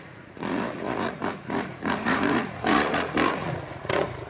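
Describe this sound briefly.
Sport quad (ATV) engine revving hard, rising and falling as the rider works the throttle over rough ground, with repeated clattering and scraping knocks of the machine and rocks.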